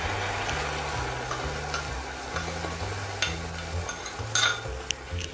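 Ground tomato and garlic chutney paste sizzling in hot oil over frying onions in a kadai, just after being poured in. The sizzle is loudest at first and eases off, with a few sharp clicks in the second half.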